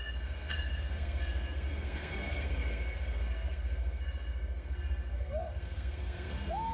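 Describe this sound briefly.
MBTA commuter rail train pulling into the platform and standing, with a loud, steady low rumble throughout.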